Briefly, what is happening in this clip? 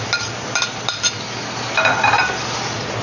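Metal spoon scraping chopped peppers off a ceramic plate into a stainless steel mixing bowl.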